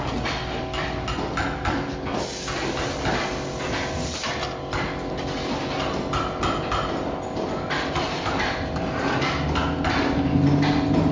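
Rapid, irregular hammer strikes on metal, with steady metallic ringing underneath, as gamelan instruments are made. A loud hiss cuts in for about two seconds around two and a half seconds in, and a low drone joins near the end.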